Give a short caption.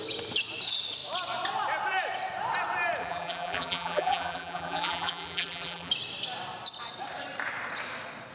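Live court sound of a basketball game: a ball bouncing on the hardwood floor, with players' indistinct shouts and calls.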